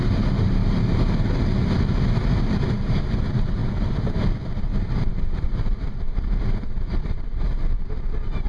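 Car being driven, heard from inside the cabin: steady engine and road noise. A few short, high chirps come near the end.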